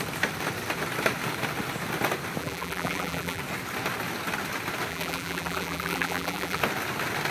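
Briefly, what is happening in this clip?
Steady rain pattering on a translucent plastic roof.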